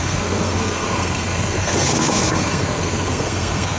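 A person sipping and tasting beer from a glass: mostly quiet room tone, with one soft breathy hiss about two seconds in.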